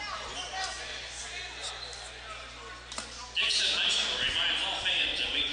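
Gymnasium basketball game sound: voices and crowd chatter with a ball bouncing on the hardwood. About three and a half seconds in, a much louder burst of crowd noise.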